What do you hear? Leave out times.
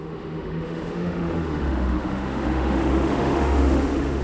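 A car on the road beside the pavement.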